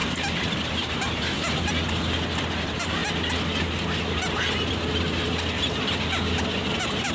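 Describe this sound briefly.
Black-crowned night herons at the nest.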